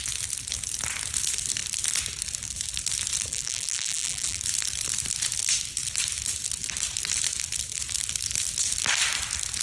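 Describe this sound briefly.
Wood bonfire crackling and popping, with sharp pops coming irregularly throughout and a few louder cracks among them.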